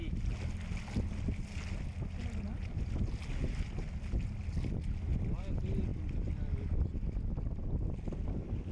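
Boat motor running steadily under way, with wind buffeting the microphone.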